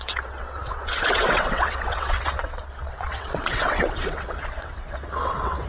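Icy lake water with broken ice sloshing and splashing faintly as a person lowers himself into a hole in the ice, the main wash of water about a second in, followed by a few small sharp knocks.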